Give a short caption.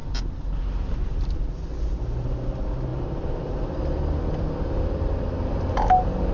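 A road vehicle driving.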